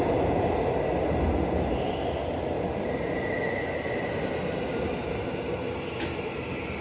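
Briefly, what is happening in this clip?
Seoul Subway Line 4 train heard from inside the car, running and slowing as it pulls along the platform into its terminal station.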